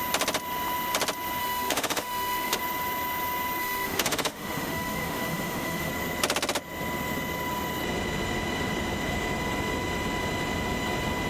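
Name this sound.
rifle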